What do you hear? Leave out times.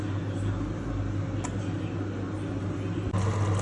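A few separate clicks as almonds are dropped into a plastic bowl on a kitchen scale, over a steady low hum.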